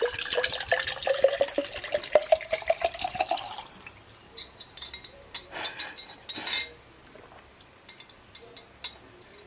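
Kombucha poured from a glass bottle into a glass mason jar for about four seconds, glugging, with a ringing pitch that rises steadily as the jar fills. After that come a few light glass clinks and a short sip through a metal straw.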